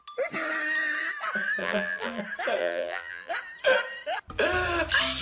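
A person laughing in repeated bursts of giggles and chuckles.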